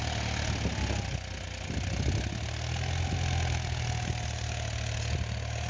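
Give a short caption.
Tractor engine running steadily under load as it pulls a tillage implement through dry soil.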